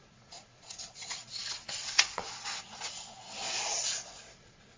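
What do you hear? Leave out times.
Paper pages of a paperback workbook being turned and smoothed flat by hand: quiet rustling and sliding in several separate bouts, with a few sharp ticks.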